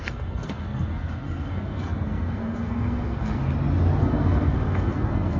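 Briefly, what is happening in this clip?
A motor vehicle passing on the street.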